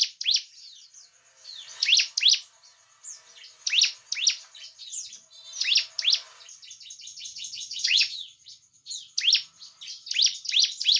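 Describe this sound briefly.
Bar-winged prinia (ciblek) calling.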